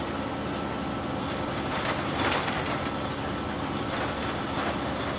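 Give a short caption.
Volvo B6BLE single-deck bus's engine and drivetrain running steadily as the bus drives along, heard from inside the passenger saloon, with a steady whine under the engine note.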